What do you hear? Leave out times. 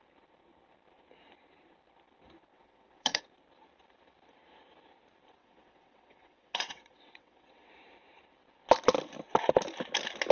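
Hands handling fly-tying materials close to the microphone.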